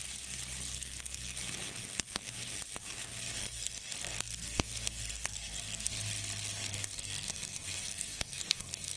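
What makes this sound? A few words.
welding arc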